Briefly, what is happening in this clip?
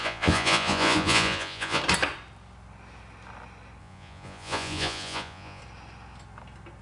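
Screws rattling in a crinkling plastic bag and sheet-metal stovepipe bracket parts clinking and clattering as they are handled, in two busy stretches with sparse clicks between.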